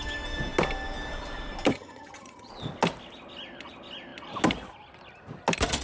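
A series of sharp knocks, six single strikes about a second or more apart and then a quick flurry of clicks near the end, with birds chirping faintly in between.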